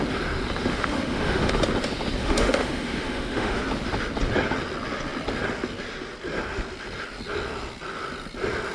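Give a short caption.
Mountain bike running down a forest trail: tyres rolling over dirt and rocks, with a constant clattering of chain and bike parts over the bumps.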